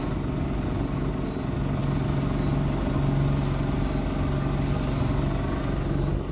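Johnson 225 V6 two-stroke outboard running steadily with the boat under way, over a constant rush of wind and water.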